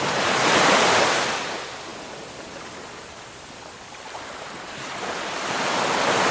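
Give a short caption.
Surf on a sandy beach.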